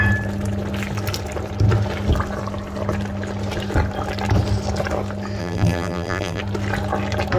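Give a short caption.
Prawns being stirred into a pot of boiling yam porridge: a few sharp knocks of the spoon against the pot.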